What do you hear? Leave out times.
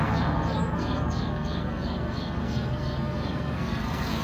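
Road traffic at an intersection: a steady hum of idling and passing cars.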